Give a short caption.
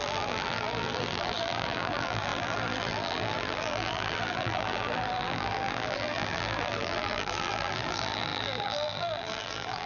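Indoor basketball game sound: a basketball bouncing on the hardwood court amid a steady chatter of crowd and player voices echoing in a large gym.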